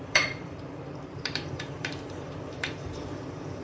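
Mustard seeds starting to pop in hot oil in a steel pot: scattered sharp ticks, about seven in all, the loudest about a third of a second in. The popping is the sign that the oil is hot enough for the tempering.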